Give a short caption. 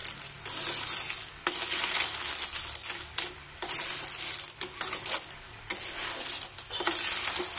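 A metal spatula stirs river snails in their shells together with boiled potato in a steel kadai.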